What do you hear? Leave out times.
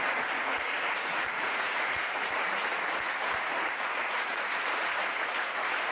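Theatre audience applauding steadily throughout.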